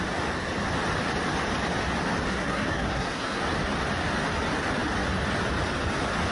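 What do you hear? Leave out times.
Muddy flood water rushing fast and turbulently through an open channel: a steady, dense rush of churning water.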